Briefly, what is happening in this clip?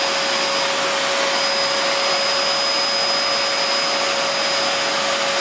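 Hoover Telios vacuum cleaner running steadily: a constant rush of air with a steady high whine from the motor, unchanging throughout.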